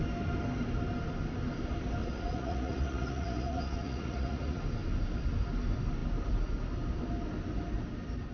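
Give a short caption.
Station-platform sound of a high-speed train standing alongside: a steady low rumble and hum with a few held tones.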